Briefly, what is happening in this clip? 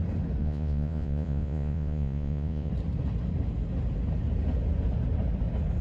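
Norfolk Southern freight train rolling past with a loud, steady rumble of wheels on rail.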